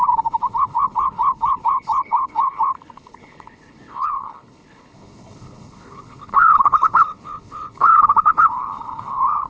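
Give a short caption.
Zebra dove (perkutut) cooing.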